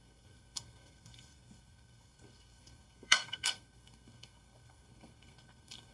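A person chewing a mouthful of soft peanut butter and jelly sandwich, with soft, scattered mouth sounds. Just under three and a half seconds in there are two sharp clicks about a third of a second apart, the loudest sounds here.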